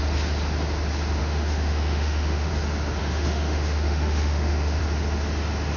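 Steady low diesel hum of a passenger train standing at the platform with its engines idling, over an even background rumble.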